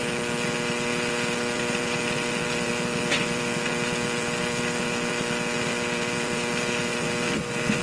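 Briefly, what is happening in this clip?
A 15,000-volt high-voltage supply buzzes with a steady mains hum as it arcs into a lithium-ion pouch battery.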